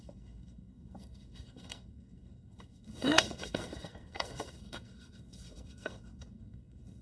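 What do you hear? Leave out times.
Scissors snipping through a paper envelope: scattered small snips and paper clicks over a faint low hum.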